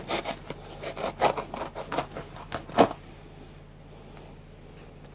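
A Nike Air Max 90 sneaker's fabric upper and stitching being ripped apart by hand: a fast, uneven run of rips for about three seconds, ending in the loudest one, then stillness.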